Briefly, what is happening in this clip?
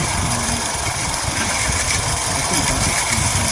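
Small gas-fired live-steam garden-railway locomotive running with a train of wagons, its steam exhaust hissing and chuffing as it comes closer.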